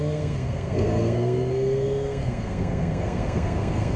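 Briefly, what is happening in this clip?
Sport bike's engine running at highway speed under heavy wind and road rush.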